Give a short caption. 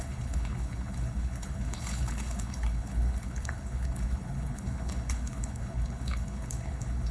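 Ground-beef and egg patties (tortang giniling) sizzling and crackling steadily in shallow oil in a frying pan, over a low rumble.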